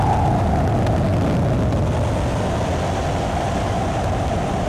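Steady aircraft engine drone, heard from aboard the aircraft: a deep rumble under a mid-pitched hum.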